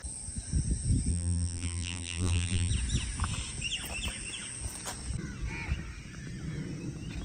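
Birds chirping: a quick run of short, curving calls, then a few more a little later, over a low rumble.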